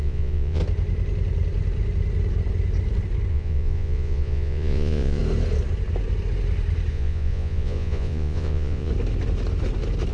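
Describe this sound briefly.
Adventure motorcycle engine running on the move, over a heavy low rumble.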